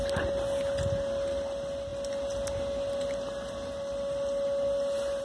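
A steady, single-pitched hum with a few soft knocks in the first second.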